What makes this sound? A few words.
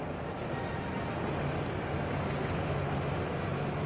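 tractor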